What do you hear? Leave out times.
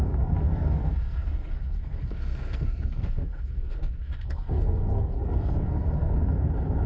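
Commuter train running, heard from inside the carriage: a steady low rumble of wheels on the rails, with now and then a short knock as the wheels pass over track joints and points.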